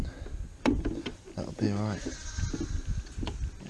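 Lambs bleating, with a few sharp plastic knocks and clicks from a multi-teat lamb-feeding bucket as a rubber teat is pushed back into it.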